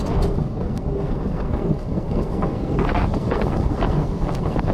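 Wind buffeting the microphone over the steady rumble of the 1898 Sydney electric tram C 29 running along the track. From about three seconds in, sharp clicks and rattles come thick and fast.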